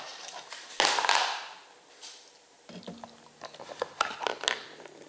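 A dog nosing at a wooden and plastic treat-puzzle toy: a brief loud rushing noise about half a second in, then a run of light clicks and knocks as the toy's plastic pieces are pushed around on its wooden base.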